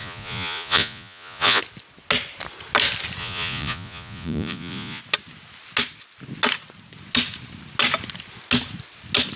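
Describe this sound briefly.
Wood being chopped with a blade.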